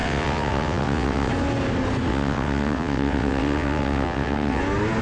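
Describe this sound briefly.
Yamaha snowmobile engine running hard, its pitch climbing and falling over and over as the throttle is opened and eased.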